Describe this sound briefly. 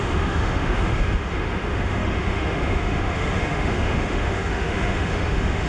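Diesel engine of an 8x4 dump truck running steadily while its hydraulic hoist raises the tipper bed to unload dirt, with a faint steady whine over the engine.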